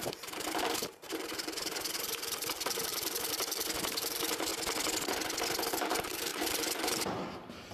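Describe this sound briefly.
Hacksaw cutting through the hard plastic case of a Chevy Colorado's EVAP charcoal canister, in repeated back-and-forth strokes.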